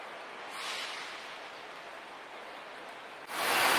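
Steady, even outdoor city background noise with no distinct events. Near the end it cuts abruptly to a much louder, busier bus-station noise.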